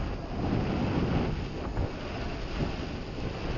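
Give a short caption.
Wind buffeting the microphone.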